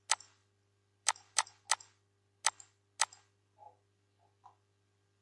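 Computer mouse clicking: six sharp clicks spread over about three seconds, some close together, then a few fainter taps.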